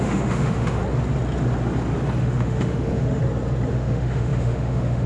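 Small miniature ride-on park train running along its track: a steady low rumble with occasional sharp clicks from the wheels and cars.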